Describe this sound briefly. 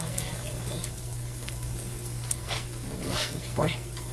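Pancake batter sizzling in a hot nonstick frying pan.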